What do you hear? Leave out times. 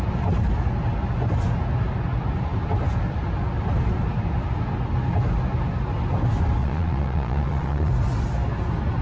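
Steady low rumble of a car's tyres and engine at highway speed, heard from inside the car's cabin.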